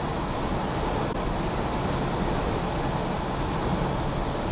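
Steady drone of a semi-truck's engine and tyres, heard from inside the cab while cruising at highway speed.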